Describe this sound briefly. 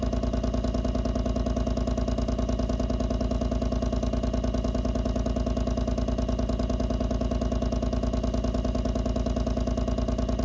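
Loud pump running steadily, picked up by a microphone inside the pump's own enclosure: a constant hum with a fast, even pulse.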